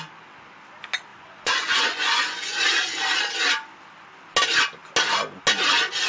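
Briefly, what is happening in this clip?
Metal spatula clanking and scraping against a metal wok of hot oil while stirring.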